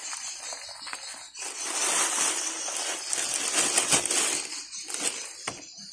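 Thin plastic bag crinkling and rustling as it is handled, louder in the middle stretch.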